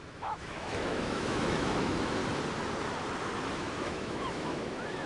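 Ocean surf breaking and washing up a sandy beach: a steady rushing that swells in about a second in, with some wind on the microphone.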